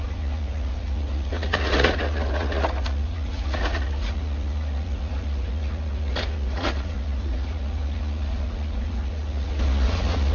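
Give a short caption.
Root barrier cloth rustling as it is handled and tucked down into a plastic barrel.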